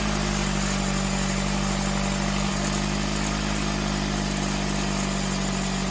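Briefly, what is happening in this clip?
Car engine starting with a sudden burst, revving briefly and settling into a steady idle.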